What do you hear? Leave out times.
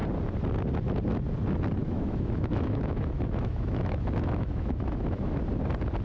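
Strong wind buffeting the microphone: a steady loud rush with many short crackles.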